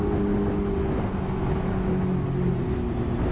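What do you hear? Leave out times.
Rotax 4-TEC 250 engine of a jet boat running under way during its break-in, its pitch stepping up and down several times as the engine speed changes, over a steady rush of water and wind.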